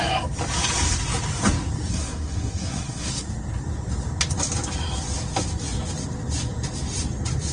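Low steady background hum with a few faint, short clicks and light knocks.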